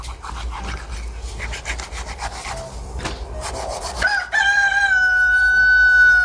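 A knife scrapes and slices through a raw chicken carcass on a plastic cutting board. About four and a half seconds in, a native Korean rooster crows one long, loud call, held steady for about two seconds.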